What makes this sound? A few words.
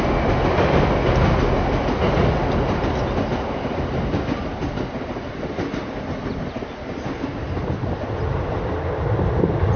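train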